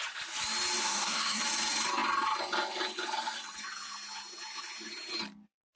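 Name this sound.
power drill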